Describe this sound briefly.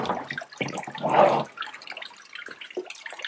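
Ice water draining and dripping through a mesh bubble-hash wash bag into a bucket.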